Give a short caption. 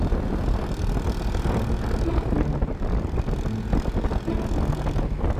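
Small motorcycle engine running steadily while riding, with wind rushing loudly over the helmet-camera microphone.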